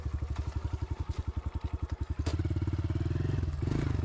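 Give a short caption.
Dirt bike engine running at low revs with an even, steady beat.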